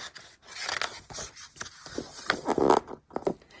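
Paper rustling and scraping as a picture book's page is turned by hand, in several uneven swishes with a few small clicks.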